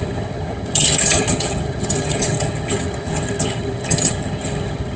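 Shell of a boiled balut duck egg being cracked and peeled by hand: a run of small crackling clicks, loudest about a second in.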